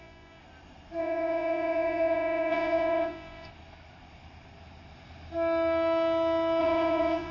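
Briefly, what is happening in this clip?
An EMD WDP4D diesel locomotive's horn sounds.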